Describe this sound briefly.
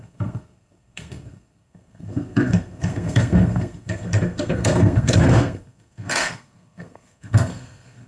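Hand-tightening the grub screw on a stepper motor's belt pulley, with irregular clicks and clatter of metal parts being handled. The noises come in two spells.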